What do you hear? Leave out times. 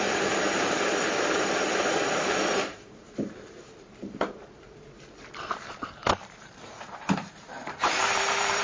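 Drill-driven flex-shaft drain cleaner spinning its cable down a blocked urinal drain pipe.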